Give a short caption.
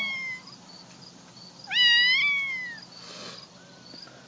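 Young kittens mewing.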